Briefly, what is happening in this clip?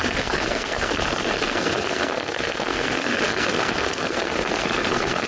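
Heavy rain pouring onto open water, a steady even hiss of countless drops hitting the surface.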